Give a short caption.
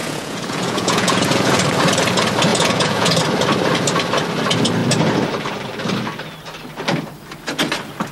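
Single-engine high-wing light aircraft's piston engine and propeller running as the plane taxis in after landing, its pitch rising and falling.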